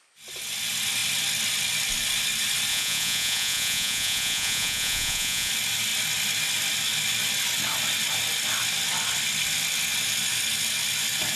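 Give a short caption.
Timed game feeder going off: its motor-driven spinner whirs and rattles as it flings corn out from under the galvanized hopper.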